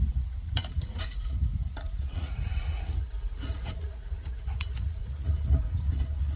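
Metal manhole lifting keys clinking against a cast-iron inspection cover as they are brought to its keyholes, several sharp metallic clicks, over a continuous low rumble.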